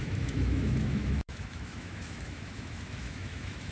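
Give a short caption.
Outdoor ambience in heavy wet snowfall.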